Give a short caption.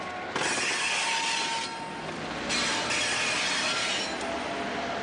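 Conrail freight cars rolling past with a steady clickety-clack of wheels over rail joints.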